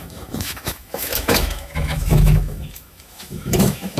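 Footsteps and scuffs on old wooden basement stairs, with a louder low creak about two and a half seconds in.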